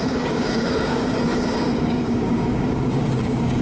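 Old tram running along its track, heard from inside the car: a steady rumble of wheels on rails with a low electrical hum, and a faint high whine for a couple of seconds near the start.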